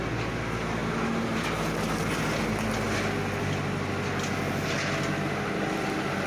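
Diesel engine of a wheeled loader with a bale clamp, running steadily while it lifts bales of plastic bottles.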